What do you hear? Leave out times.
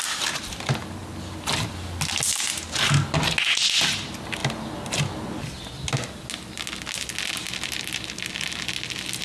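Hands squishing and folding thick, glossy slime, making crackling bubble pops in uneven clusters.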